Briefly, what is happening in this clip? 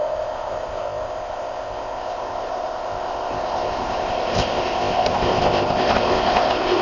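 EP07 electric locomotive and its train of passenger coaches passing at speed.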